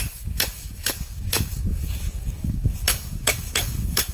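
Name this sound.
axe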